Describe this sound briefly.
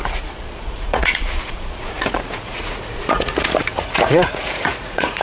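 Firewood being split with an axe: repeated chopping strikes and wood cracking apart, with split pieces clattering onto dry leaves.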